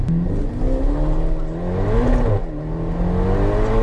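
Ferrari Portofino's twin-turbo V8 accelerating, heard from inside the cabin: the engine note climbs, drops at a gear change a little past halfway, then climbs again.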